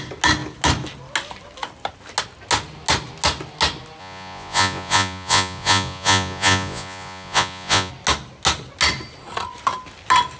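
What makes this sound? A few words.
blacksmith hammer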